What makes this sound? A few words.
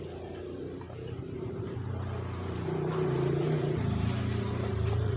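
motor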